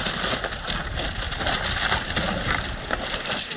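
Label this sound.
ice crackling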